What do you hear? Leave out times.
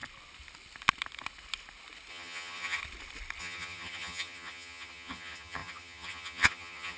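Floodwater sloshing and splashing around a waterproof action camera housing, with many sharp ticks of water and rain striking the housing.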